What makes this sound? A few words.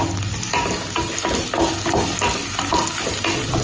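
frying onion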